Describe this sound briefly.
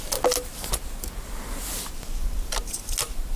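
A series of sharp clicks and knocks: a hunter's gear being handled by a gloved hand.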